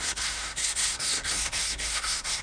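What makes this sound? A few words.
sandpaper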